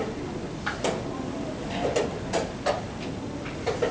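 Irregular light clicks and knocks, about seven spread through a few seconds over low room noise, typical of wooden chess pieces being set down and chess clocks being pressed at the games around a tournament hall.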